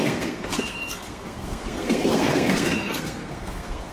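A train rushing along its rails in loud swells that rise and fade about every two and a half seconds, each with a brief thin high squeal. It dies away at the end.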